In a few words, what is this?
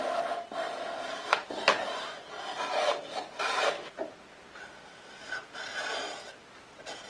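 hand plane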